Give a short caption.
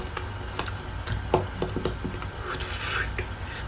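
Hands and sleeves of a person signing: irregular soft taps, claps and rustles as fingers and palms touch each other, the face and the shirt, over a low steady room hum.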